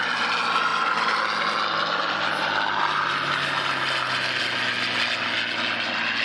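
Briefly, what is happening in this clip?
Supermarine Spitfire piston engines droning as the aircraft fly past.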